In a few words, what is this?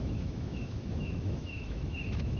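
animal call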